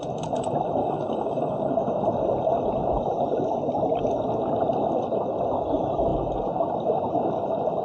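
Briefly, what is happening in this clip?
Muffled underwater rush of water with bubbling, as picked up by a camera underwater during a scuba dive. It is steady.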